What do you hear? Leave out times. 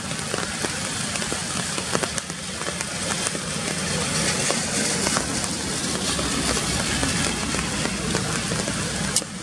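Steady rain falling on forest leaves, with scattered drips and patters.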